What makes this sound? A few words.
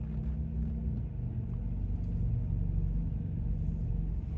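car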